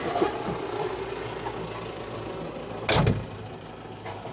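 Belarus MTZ tractor diesel engine idling, fading slowly, with one heavy thud about two and a half seconds in.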